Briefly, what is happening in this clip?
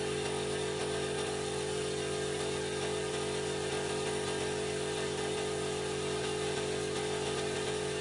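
Electric paint spray gun running steadily, a motor whine with spray hiss, as wood finish is sprayed onto the house wall.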